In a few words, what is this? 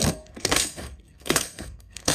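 slime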